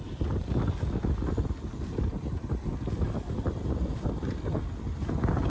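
Wind buffeting the microphone of a camera on a trail motorcycle riding downhill, a continuous gusty rumble.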